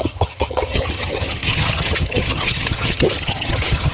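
A rolled diamond-painting canvas and its plastic cover film crinkling and rustling as it is handled and unrolled, a dense run of small crackles that thickens about a second in.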